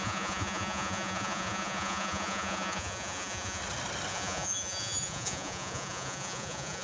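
Engine of a light flatbed truck running, its note shifting about two and a half seconds in. A few short high squeaks and a click come about four and a half seconds in.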